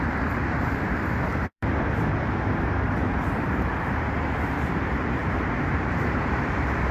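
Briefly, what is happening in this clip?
Steady road traffic noise: the continuous hum and rumble of cars on a city street.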